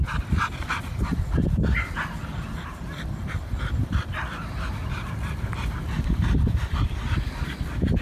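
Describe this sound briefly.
Siberian huskies panting and moving about as they run and play.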